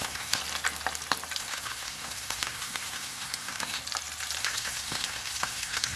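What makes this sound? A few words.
deep frying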